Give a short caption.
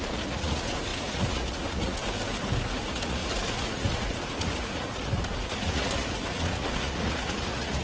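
Rain falling on a car's roof and windscreen, heard from inside the cabin as a steady patter over a continuous low rumble.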